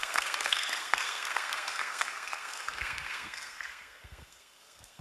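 Audience applauding, the clapping dying away about four seconds in, followed by a few faint low thumps.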